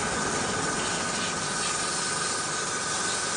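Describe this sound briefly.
Airbrush spraying enamel paint: a steady hiss of air that runs on without a break. A steady high tone sits alongside the hiss.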